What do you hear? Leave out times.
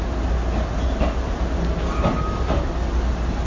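Moving passenger train heard from inside a coach.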